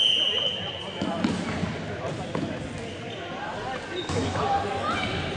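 A referee's whistle blows one long steady blast that stops about a second in, followed by rubber dodgeballs bouncing on a gym floor among players' voices.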